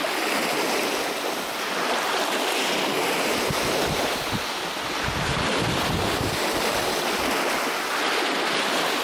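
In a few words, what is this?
sea waves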